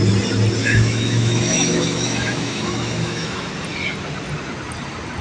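Low, steady engine hum with street noise, loudest at first and fading gradually over several seconds as it moves away.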